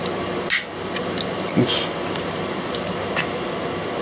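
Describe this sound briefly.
A knife blade prying at a plastic logo cap on a control panel.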